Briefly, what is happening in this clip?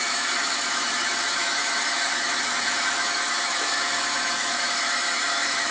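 Milling machine spindle running at a steady speed, turning a wiggler edge finder: a constant motor-and-drive hum with several steady tones over a hiss.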